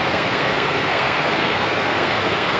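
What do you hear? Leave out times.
Small rocky waterfall rushing steadily over boulders into a pool, a constant even roar of falling water.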